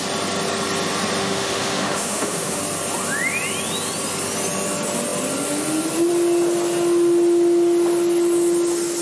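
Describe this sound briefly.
Steady rushing hiss of a CNC router's dust extractor and vacuum hold-down table.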